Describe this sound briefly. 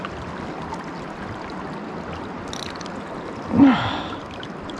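River current running steadily around a wading angler's legs.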